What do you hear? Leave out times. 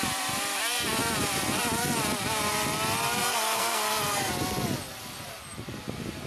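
Small quadcopter drone's motors and propellers buzzing close by, their pitch wavering up and down as the throttle changes.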